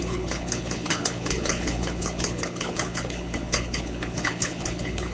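Fork beating thick pancake batter in a glass bowl: a quick, even run of light ticks of metal against glass, about four or five a second.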